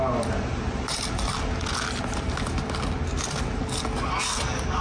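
Small clear plastic boxes of nail charms and rhinestones being handled: scattered clicks and knocks of plastic with the little charms rattling inside, the sharpest click about a second in.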